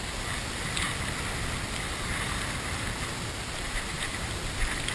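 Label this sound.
footsteps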